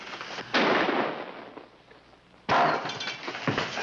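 Gunfire and breaking glass during a shooting: two sudden loud crashes about two seconds apart, each dying away over about half a second, the second followed by a short clatter.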